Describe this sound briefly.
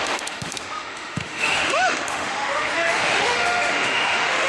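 A futsal ball being kicked and bouncing on an indoor sport court.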